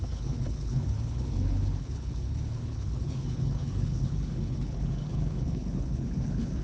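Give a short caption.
A car driving along, heard from inside the cabin: a steady low rumble of engine and road noise.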